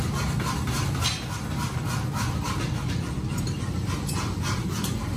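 Mechanical power hammer running with a heavy low drone, its ram pounding hot leaf-spring steel in quick, regular metal blows, several a second.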